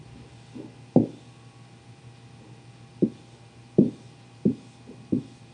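About seven soft, dull taps of a stylus on a touchscreen as divider lines are drawn one after another, with near quiet between them.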